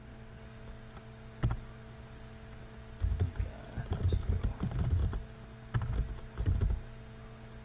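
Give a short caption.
Computer keyboard being typed on.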